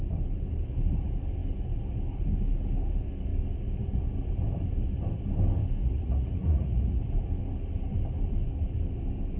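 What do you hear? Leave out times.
Passenger train running along the track, heard from inside the carriage.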